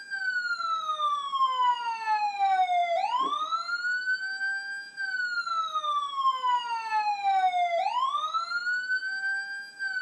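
Emergency-vehicle siren wailing. The pitch climbs over about two seconds and slides back down over about three, and the cycle starts again about two and a half and seven and a half seconds in.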